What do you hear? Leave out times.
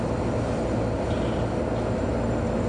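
Steady hum heard in the driving cab of a JR East E233 series electric train standing still, with a few constant tones and no change in level.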